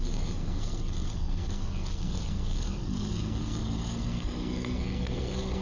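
Outdoor ambience: insects chirring in a steady pulsing drone over a low rumble. About three seconds in, the steady hum of a vehicle engine joins, and a few sharp clicks come near the end.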